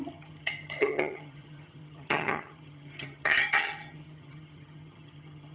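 Slotted steel spatula scraping and clinking against an aluminium pot while stirring a thick gravy, in three short bouts.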